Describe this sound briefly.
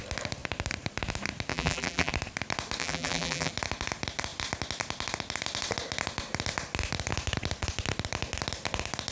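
Long fingernails tapping rapidly on a plastic phone case held right at the microphone, making a dense, continuous run of quick clicks.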